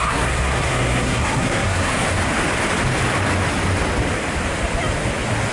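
Sea surf breaking in the shallows: a steady, even rush of waves.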